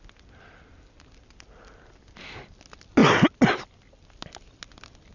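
A man coughs twice in quick succession about two and a half seconds in, after a soft breath.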